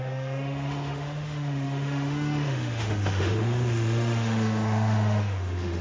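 A car engine held at high revs under hard throttle while the car is driven through deep mud, starting abruptly; the engine note sags about two and a half seconds in, with a short knock, then climbs back and holds.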